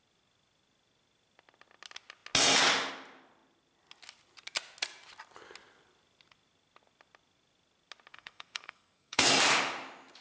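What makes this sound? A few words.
paintball marker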